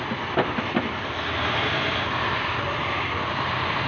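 Steady loud drone of workshop machinery, with three sharp metal clicks a little under a second in as the steel connecting rod is set under the arbor press.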